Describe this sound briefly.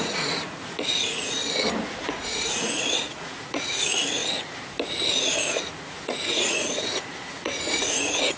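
Steel tomahawk blade being honed by hand on a whetstone.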